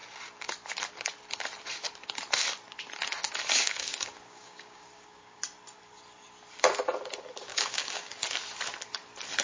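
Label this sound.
plastic bag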